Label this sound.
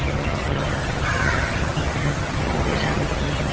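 crow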